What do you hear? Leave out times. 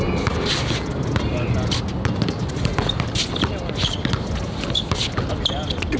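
A basketball being dribbled on an outdoor hard court: repeated bounces at an uneven pace, with faint voices under them.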